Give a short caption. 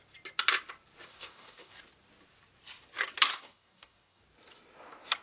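A run of sharp metallic clicks and clacks from rifle handling: cartridges being pressed one by one into a rifle's detachable box magazine, with the rifle and its parts being worked.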